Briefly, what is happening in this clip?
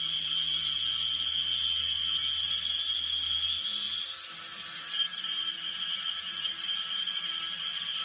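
Vertical milling machine with an end mill cutting a slot in an aluminum plate: a steady high whine over the motor hum.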